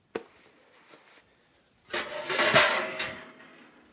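Metal baking pans being pulled out of the oven, with a sharp click a moment in, then a loud metallic clatter and ring about two seconds in.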